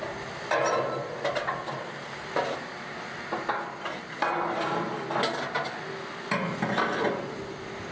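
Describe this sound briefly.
Irregular metallic clanks and knocks, some ringing briefly, from a steel barbecue smoker barrel being handled and worked on by hand.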